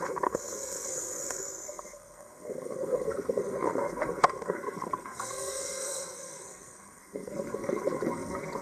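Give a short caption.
Scuba diver breathing through a regulator underwater.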